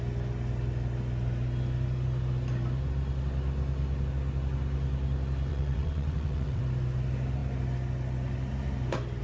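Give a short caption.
Kubota KX41-3V mini excavator's diesel engine running steadily, its note stepping up and down a few times.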